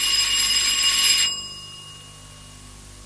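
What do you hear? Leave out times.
Rotary desk telephone ringing.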